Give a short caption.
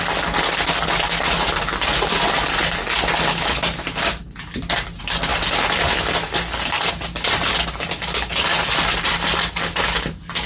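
Clear plastic bag of dry preserved sheet moss crinkling and crackling as hands press and rummage in it.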